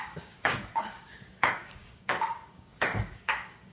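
Table tennis ball being hit back and forth, clicking off the paddle and bouncing on the table in a quick, even rally of sharp pings, about three a second.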